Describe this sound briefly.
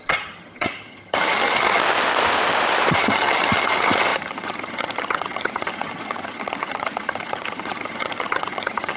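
Wood cracking and splintering as a branch is broken over a stump.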